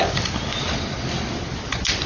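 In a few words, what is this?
contact paper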